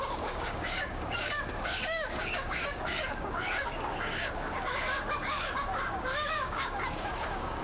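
A flock of brown hens squawking and clucking, many short rising-and-falling calls overlapping, the alarm calls of birds being chased and grabbed by hand. A steady low rumble runs under them.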